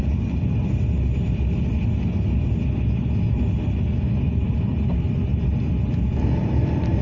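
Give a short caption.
Thalys high-speed train running at speed, heard from inside the passenger carriage: a steady, loud rumble and rush from the wheels and track, with a faint steady whine above it.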